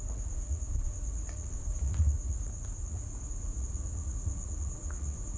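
Crickets chirring in one steady high-pitched drone, over an uneven low rumble on the microphone, with a few faint clicks.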